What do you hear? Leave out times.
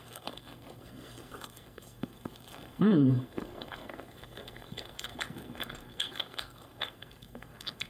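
Close-up chewing and biting of crispy fried chicken, with scattered short crunches and wet mouth clicks.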